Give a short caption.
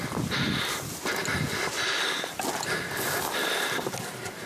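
Footsteps on loose rock and dry grass, a person walking steadily uphill over stony ground.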